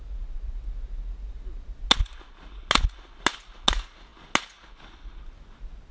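Five shotgun shots fired in quick succession, starting about two seconds in and spread over about two and a half seconds.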